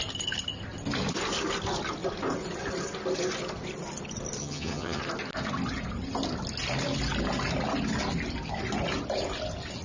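Water running from a garden hose over a dog standing in a stainless steel sink, splashing into the basin.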